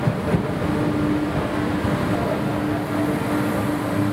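Passenger train at a station platform, a steady rumble with a continuous low hum.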